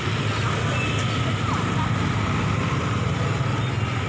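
Steady street din of motorbike traffic with a constant low rumble underneath.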